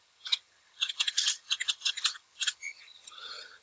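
Typing on a computer keyboard: quiet keystrokes, a couple of single ones and then a quick run of about a dozen starting about a second in, as a search term is typed.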